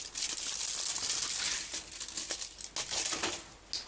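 Crinkling and rustling of something being handled at a kitchen counter, then a few sharp clicks about three and four seconds in.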